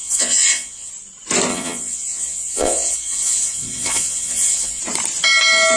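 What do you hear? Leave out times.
A steel spatula scraping and tapping on an iron tawa as aloo parathas are turned and pressed, over a steady sizzle of frying in oil.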